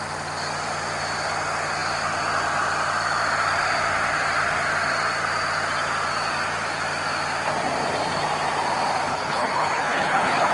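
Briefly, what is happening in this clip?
Outdoor field ambience: insects trilling steadily in high thin tones over a low hum.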